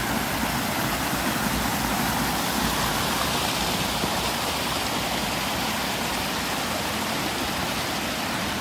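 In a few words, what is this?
stream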